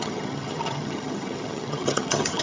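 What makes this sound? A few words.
loom board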